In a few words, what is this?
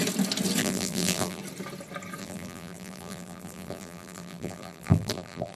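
water tap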